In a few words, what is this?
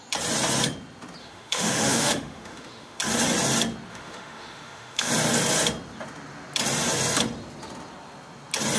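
gin pole lift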